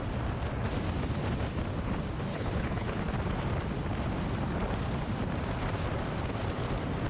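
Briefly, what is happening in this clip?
Heavy wind buffeting an action camera's microphone on a fast road-bike descent at about 40 mph.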